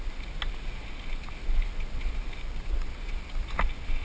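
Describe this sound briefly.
Mountain bike riding on a rocky dirt singletrack, heard from a helmet camera.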